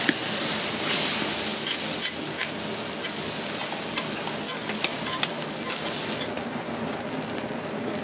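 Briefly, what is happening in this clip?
Modern-yaki (okonomiyaki with fried noodles, topped with pork belly) sizzling on a hot iron griddle.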